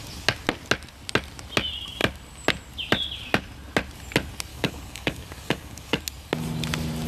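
Pointed hazel stick being hammered into the ground with sharp wooden knocks, about two to three a second. The knocks stop about six and a half seconds in and a steady low hum takes over.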